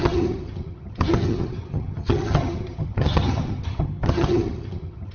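Heavy thumps at an even pace of about one a second, each followed by a fading hiss.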